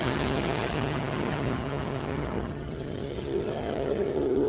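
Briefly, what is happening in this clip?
Dirt bike engine heard close up from on board, revving up and dropping again and again as the rider accelerates and shifts along a dirt motocross track.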